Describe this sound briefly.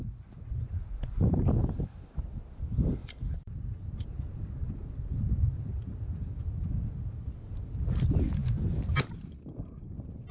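Wind rumbling on the microphone outdoors.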